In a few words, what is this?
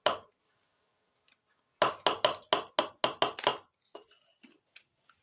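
plastic toy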